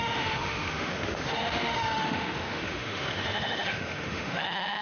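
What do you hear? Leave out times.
A flock of sheep bleating, several wavering calls overlapping one another.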